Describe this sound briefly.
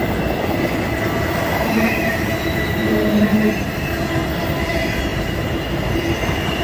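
Empty intermodal flatcars and well cars of a freight train rolling past close by: steady wheel-on-rail noise with clanking and short, high wheel squeals.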